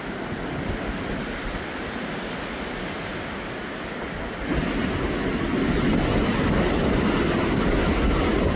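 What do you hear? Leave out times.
Storm wind gusting, with the wind rumbling on the microphone and waves washing on a rocky sea-loch shore.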